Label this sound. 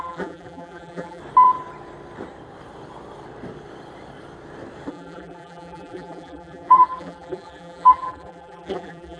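lap timer beep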